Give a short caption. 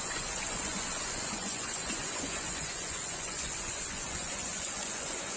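Small rocky forest stream running and splashing over boulders in short cascades, a steady rushing of water.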